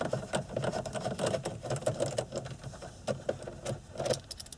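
Torx 20 screwdriver working out the radio's mounting screws: a run of quick, irregular small clicks of metal on metal.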